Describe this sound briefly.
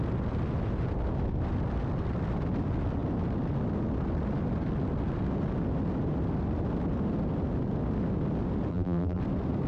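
Steady low rumble of wind and road noise at highway speed, heard by a camera moving alongside traffic, with no distinct engine note or separate events.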